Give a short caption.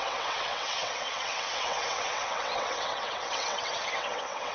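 Steady running noise inside a Lahore Orange Line metro car moving along its track.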